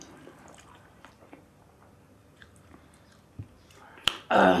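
Close-miked eating by hand: soft, wet little clicks of fingers mixing rice with rajma curry and of chewing. A sharp click comes about four seconds in, followed by a louder burst of noise near the end.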